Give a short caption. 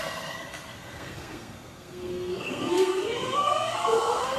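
Kintetsu 3200 series electric train pulling away. Its early Mitsubishi GTO-VVVF inverter holds a steady low tone.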